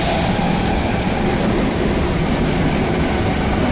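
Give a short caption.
Athens Metro Line 2 train running, heard from inside the passenger car: a steady rumble with wheel and track noise.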